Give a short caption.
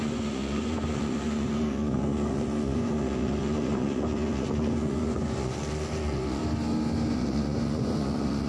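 Outboard motor on a small fibreglass boat running steadily at speed, with water rushing past the hull.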